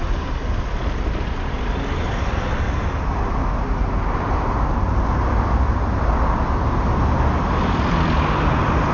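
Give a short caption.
Car driving in town traffic: steady engine, tyre and road noise that grows a little louder as it pulls away from a standstill.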